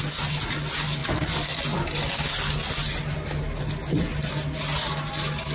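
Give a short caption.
A sheet of gold transfer foil crinkling and rustling as hands press and rub it onto dried transfer glue on velvet fabric and peel it back, in many small crackles. A steady low hum runs underneath.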